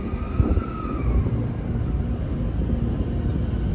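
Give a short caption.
E217 series electric commuter train pulling out of the station: a steady low rumble of its motors and wheels.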